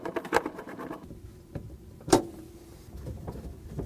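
Small clicks and rattles from a plastic refrigerator shelf track and a Phillips screwdriver as the track is screwed to the freezer wall, with one loud sharp knock and a short ring about two seconds in.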